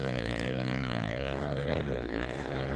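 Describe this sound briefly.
Dirt bike engine at full throttle on a steep hill climb, its pitch wavering up and down as the rear wheel spins and grips, after a few sharp pops.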